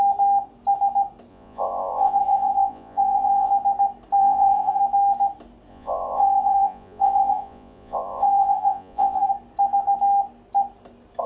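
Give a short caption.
Morse code (CW) from an amateur radio transceiver: a single steady beep keyed on and off in dots and dashes at a brisk pace.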